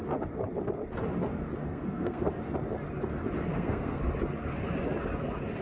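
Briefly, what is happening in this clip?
Racing boat engines running, a loud steady rumble with no clear breaks.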